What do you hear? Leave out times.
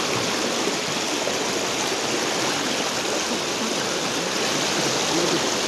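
Fast-flowing river water rushing steadily, a loud, even hiss.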